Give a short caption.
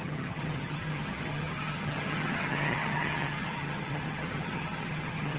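Car interior noise while driving on a rain-wet highway.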